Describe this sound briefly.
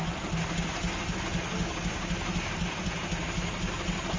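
Frick 8x10 steam engine running a sawmill, going steadily with a rapid, even beat.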